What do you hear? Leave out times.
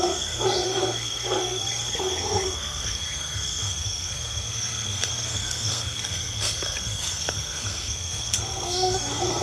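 An animal's low, repeated calls.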